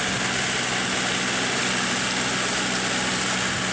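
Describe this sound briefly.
Kubota compact tractor's diesel engine running steadily as it pulls a rear rotary tiller through flooded paddy mud.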